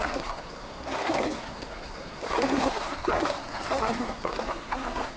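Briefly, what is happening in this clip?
Muddy stream water sloshing and splashing in irregular bursts as a person wades through it, groping along the bottom by hand.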